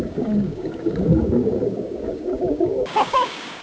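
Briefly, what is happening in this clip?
Pool water churning and bubbling just after a belly flop, heard underwater through a submerged action camera's microphone as a muffled, crackling rumble.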